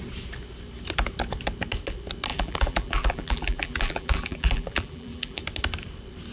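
Computer keyboard keys being typed, a quick uneven run of clicks that starts about a second in and stops about a second before the end.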